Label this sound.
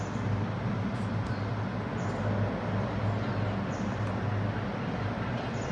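room noise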